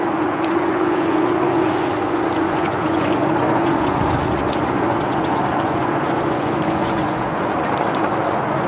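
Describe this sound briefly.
Tennessee River water flowing and lapping, with a steady low hum underneath.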